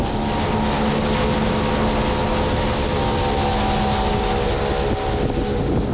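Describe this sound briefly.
Jet boat engine running steadily at speed.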